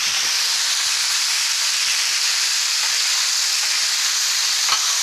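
Wet sauerkraut sizzling on a hot, oiled Blackstone flat-top griddle: a steady, high frying hiss. A metal spatula clicks once against the griddle plate near the end.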